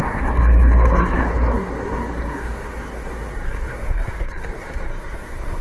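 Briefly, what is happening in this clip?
Steady outdoor background rumble and hiss.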